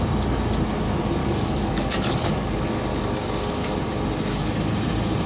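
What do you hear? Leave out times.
Car driving on a wet road, heard from inside the cabin: a steady rumble of engine and tyres.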